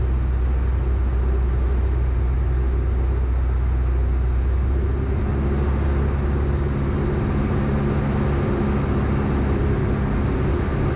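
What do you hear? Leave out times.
Piper PA-38 Tomahawk's four-cylinder Lycoming O-235 engine and propeller droning steadily, heard from inside the cockpit in flight.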